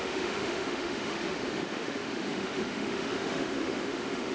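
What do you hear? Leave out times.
Freight train of bogie hopper wagons rolling past at speed: a steady, loud rumble of wheels on rail.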